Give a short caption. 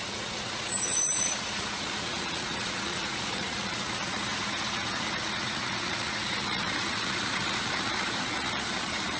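Heavy-duty tow truck's diesel engine idling steadily.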